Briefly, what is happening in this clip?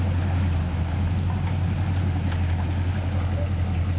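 Chevy K10 pickup's engine running steadily under load as the truck drives through a river.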